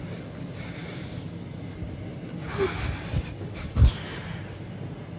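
A person breathing in slow, soft breaths, one every two to three seconds, in a quiet room. A single sharp click comes about four seconds in.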